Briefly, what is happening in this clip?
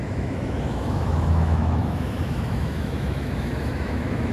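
Road traffic: cars driving past one after another, each swelling and fading over a steady rumble of engines and tyres.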